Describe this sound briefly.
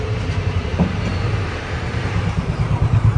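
Corded electric rotary polisher running with its pad pressed on a car's door panel, buffing the paint: a steady motor whine that wavers slightly in pitch over a pulsing low rumble. A few short knocks sound.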